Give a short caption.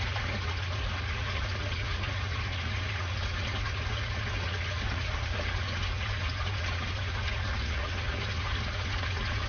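Water trickling and pouring steadily into a koi pond, with a steady low hum underneath.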